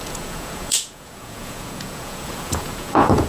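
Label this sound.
wire cutters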